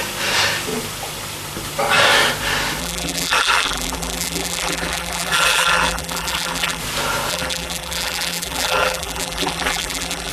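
A man's heavy breathing under effort: short, sharp breaths pushed out every second or two as he works through repetitions of a lying barbell triceps exercise, the longest and loudest about five and a half seconds in.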